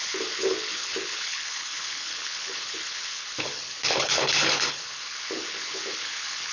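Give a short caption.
Fresh leafy greens frying in hot tempering oil in an aluminium kadai, a steady sizzling hiss as they are stirred and start to wilt.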